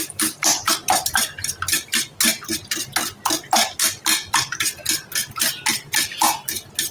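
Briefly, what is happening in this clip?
Wire whisk beating eggs and sugar by hand in a stainless steel bowl.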